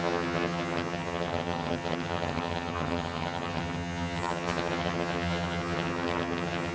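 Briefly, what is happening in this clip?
Steady rushing noise of sea surf and wind.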